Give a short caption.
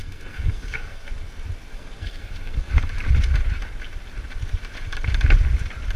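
Mountain bike descending a rocky track, heard from the rider's helmet camera: tyres rumbling over loose stones, with frequent sharp knocks and jolts as the bike hits rocks.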